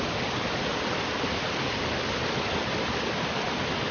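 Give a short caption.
Rocky mountain stream rushing over boulders in small cascades.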